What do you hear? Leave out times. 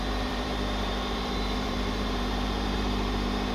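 Electric pepper-grinding mill running with a steady, even hum as it grinds dried red peppers into powder.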